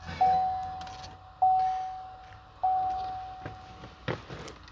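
Dashboard warning chime of a 2017 Chevrolet Silverado 2500 with the ignition on and the engine off: a single-tone bong struck three times about a second apart, each one ringing down. A thump follows shortly after the chimes stop.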